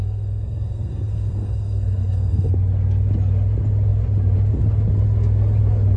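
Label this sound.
vehicle engine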